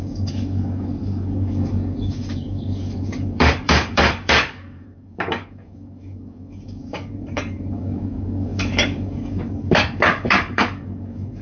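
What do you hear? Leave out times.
Claw hammer driving nails by hand into wooden sawhorse boards.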